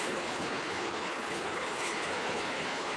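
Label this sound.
train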